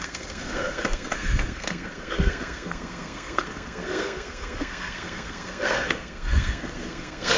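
Mountain bike rolling down a dirt trail, its tyres running over the ground with scattered knocks and rattles from bumps.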